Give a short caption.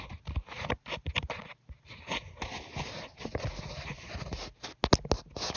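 Close, irregular rustling and crackling, thick with sharp clicks.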